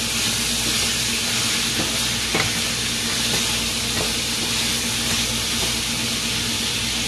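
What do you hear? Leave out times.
Chopped carrots, bell pepper and celery sizzling in olive oil in a stainless steel pan, stirred with a wooden spatula that scrapes and taps now and then.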